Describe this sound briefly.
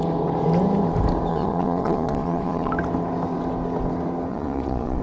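Electric trolling motor humming steadily as several even tones.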